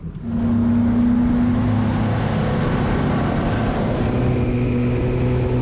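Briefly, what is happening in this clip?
A boat's outboard motor running on the water, a steady engine hum under rushing wind and water noise.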